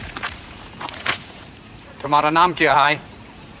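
Crickets chirping steadily in a drama's soundtrack. About two seconds in, a voice briefly speaks a few words over them.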